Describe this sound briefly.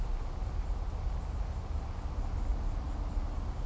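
Wind rumbling on the microphone: a steady, low buffeting noise with no distinct sounds over it.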